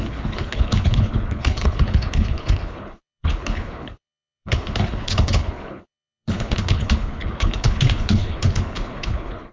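Typing on a computer keyboard: rapid keystroke clicks in four runs, broken by brief silent pauses.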